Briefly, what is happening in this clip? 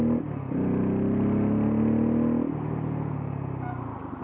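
Bajaj Pulsar F250's single-cylinder engine pulling hard through the gears.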